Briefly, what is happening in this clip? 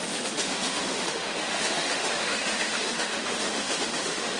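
Freight cars of a Norfolk Southern manifest train rolling past at a crossing: a steady rumble of steel wheels on rail, with repeated clicking as the wheels cross the rail joints.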